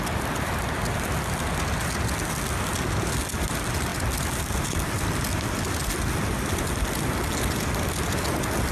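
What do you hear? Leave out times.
Wood campfire burning with a steady hiss and scattered crackles, and a few sharper pops.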